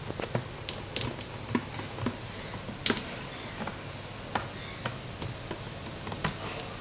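Cocker spaniel puppy mouthing and nudging a plastic tub on a tile floor: faint, irregular light taps and clicks of teeth and plastic, busier in the first half and sparser near the end.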